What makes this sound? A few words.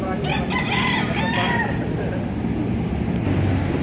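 rooster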